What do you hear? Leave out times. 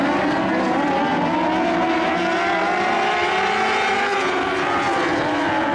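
A pack of dwarf race cars running together, their small motorcycle engines overlapping at several pitches that rise and fall with the throttle.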